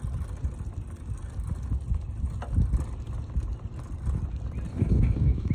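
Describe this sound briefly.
Wind buffeting the phone's microphone in uneven gusts.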